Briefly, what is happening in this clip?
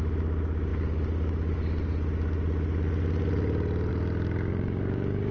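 Harley-Davidson Dyna Low Rider's Twin Cam 88 V-twin with a homemade exhaust, running under way at a steady speed.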